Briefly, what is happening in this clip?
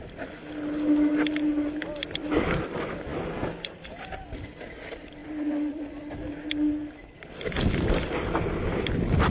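Mountain bike descending a dirt singletrack, heard from a camera on the bike. Wind rushes over the microphone while the tyres and frame rattle and knock over the rough trail, with loud gusts at the fastest stretches.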